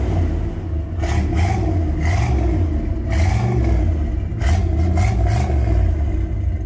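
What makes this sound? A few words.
car exhaust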